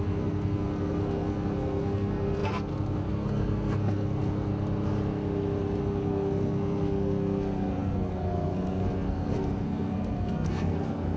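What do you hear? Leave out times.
Off-road 4x4's engine running steadily at low revs as it crawls along a rough dirt track, heard from inside the cab.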